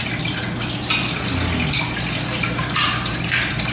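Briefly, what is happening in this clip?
Close-up eating sounds: wet chewing and mouth smacks with small clicks of a fork on a plate. About five short, low sounds falling in pitch stand out from the chewing.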